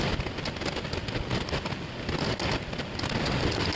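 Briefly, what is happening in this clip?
Thin laser-cut plywood jigsaw pieces clattering and rustling on a table as hands sift and push through them.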